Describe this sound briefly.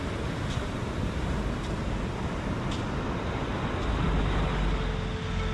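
Steady rushing outdoor background noise.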